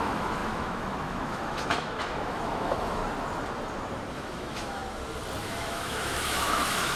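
City street traffic: a steady low rumble with a few faint clicks, and a hiss that swells and fades near the end as a vehicle passes.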